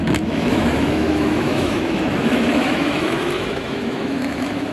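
A field of SuperUtes race utes accelerating away from the grid together. Their engine notes rise and fall as they shift gears, and the sound fades gradually as the pack pulls away down the straight.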